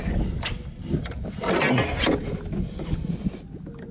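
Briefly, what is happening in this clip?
Irregular knocks, taps and rattles of fishing rods and gear being handled on a small boat's deck, over a low rumble of wind on the microphone.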